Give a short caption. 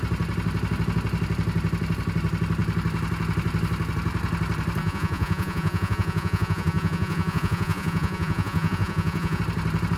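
Small gasoline engine of a Harbor Freight water pump running steadily at constant speed while pumping water out through the hose.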